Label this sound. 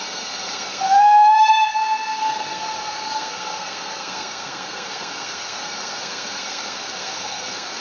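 steam locomotive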